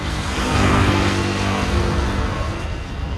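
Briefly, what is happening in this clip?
Diesel engines of a KiHa 40-series railcar train running as it moves slowly through a station yard, a steady low rumble.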